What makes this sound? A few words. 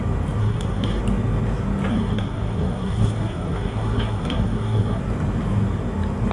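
screwdriver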